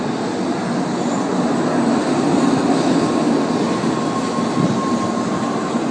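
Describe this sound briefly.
N700-series Shinkansen train pulling in alongside a station platform, its cars rolling past in a steady rumble and rush of wheels and air, with a faint steady hum on top.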